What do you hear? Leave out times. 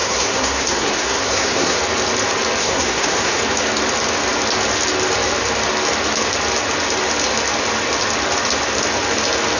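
Shower running steadily: an unbroken hiss of falling water with a fine spatter of droplets.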